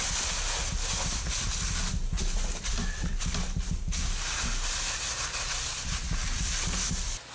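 Thin plastic bag crinkling and rustling as gloved hands squeeze and smooth it around a salted cut of beef to press the air out, with dull knocks of hands and meat on the wooden board. It eases off near the end.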